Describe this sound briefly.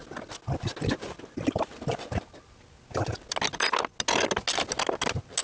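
A wrench and other metal hand tools clicking, clinking and scraping against a sailboat's rudder-post hardware as fittings are worked loose.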